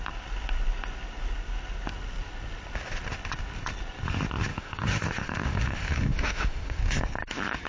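Bicycle rattling over rough, cracked asphalt while climbing: a run of sharp clicks and knocks over a low wind rumble, growing denser and louder about halfway through.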